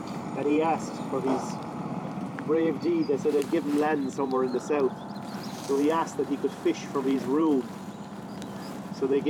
Ballynaraha, Co. Tipperary, Ireland - Ralph Boat Trip
Sounding Lines
by artists Claire Halpin and Maree Hensey
31 March 2014, ~13:00